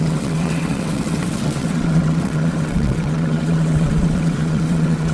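Boat outboard motor running steadily at low speed, a constant low hum with no change in pitch.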